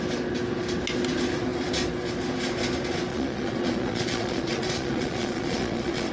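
One sharp click about a second in, a push button being pressed on a handheld RF vector impedance analyzer to switch its display, over a faint steady hum.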